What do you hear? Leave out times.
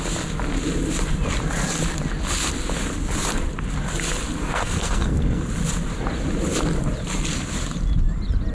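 Footsteps swishing through long, dry grass, an irregular run of rustles and brushes over a steady low rumble.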